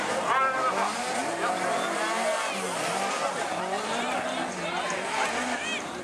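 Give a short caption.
Several autocross race cars' engines revving up and down together, many rising and falling engine notes overlapping without a break as the pack races round the dirt track.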